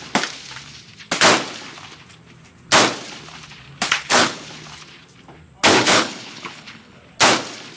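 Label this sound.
rifle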